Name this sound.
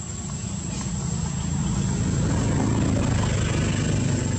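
vehicle engine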